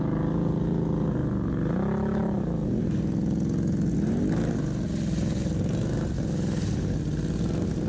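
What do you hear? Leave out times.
V-twin Can-Am ATV engines running and revving as the quads plough through deep water, the engine pitch rising and falling with the throttle, with water splashing and churning around them.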